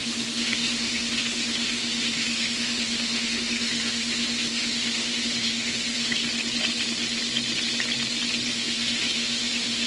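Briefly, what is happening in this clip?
Breaded pork chops shallow-frying in hot oil in a skillet: a steady sizzle with fine crackling.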